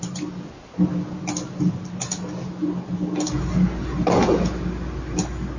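Scattered computer mouse and keyboard clicks over a faint steady hum, with one louder knock a little past four seconds in.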